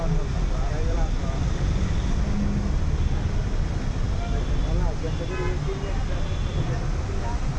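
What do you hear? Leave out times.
Steady low road and engine rumble of traffic heard from a moving vehicle.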